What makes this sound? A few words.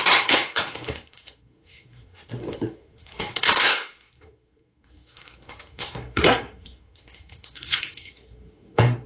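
packing tape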